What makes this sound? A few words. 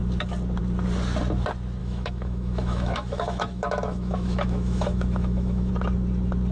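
electrical connectors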